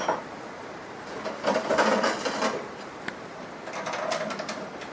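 Stainless steel stove parts rattling and clinking against each other and the steel stove body as they are handled and lifted out, in two spells of clatter.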